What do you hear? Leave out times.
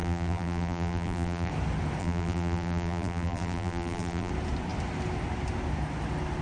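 Volvo FH 500 truck's 13-litre inline-six diesel running steadily under way, an even low drone with a low rumble beneath.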